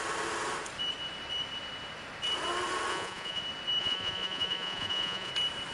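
Bridgeport Series I mill's CNC table-feed servo whining faintly as it traverses the table. The whine stops about a second in and returns for a short second move around two and a half seconds in. Between the moves a thin high steady tone continues, with a couple of light clicks.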